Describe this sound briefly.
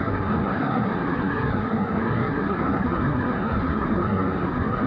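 Motorcycle running along at road speed, engine steady under a rush of wind on the bike-mounted camera.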